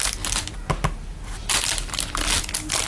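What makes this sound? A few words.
plastic bag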